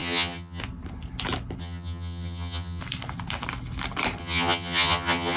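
A small plastic seasoning packet crinkling as it is torn open and then shaken out over a bowl of noodles. Short crackles come near the start, thin out in the middle, then come thick and fast over the last two seconds.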